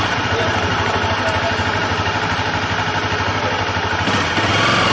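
A vehicle's engine running under a steady rush of road and wind noise on the dashcam's microphone.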